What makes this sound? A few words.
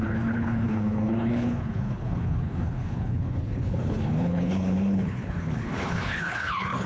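car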